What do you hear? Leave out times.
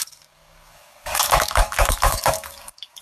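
A car tyre crushing objects, first a plastic toy bus and later raw potatoes, in several loud bursts of cracking and crunching that are cut apart by abrupt silences.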